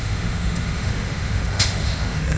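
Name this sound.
background noise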